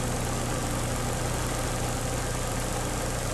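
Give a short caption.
A steady low hum with several held tones, machine-like and unchanging.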